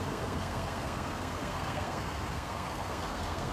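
Steady road traffic noise, an even rushing hum with no single vehicle standing out.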